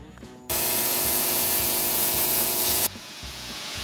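Pressure washer spraying water onto an alligator skull: a loud, steady hiss of the jet with the machine's even hum, starting suddenly just under a second in and cutting off about three seconds in, then a quieter spray hiss that slowly builds.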